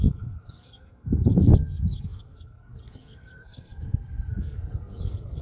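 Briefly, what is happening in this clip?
Small birds chirping over and over, with irregular low rumbles on the microphone.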